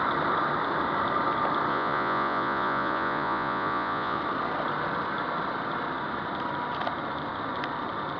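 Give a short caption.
Steady machinery din from a running polyethylene foam sheet extrusion line.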